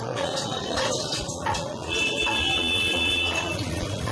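Whole spices crackling and sizzling in hot desi ghee in a kadhai, stirred with a spatula. A high-pitched tone sounds for about a second and a half midway, the loudest part.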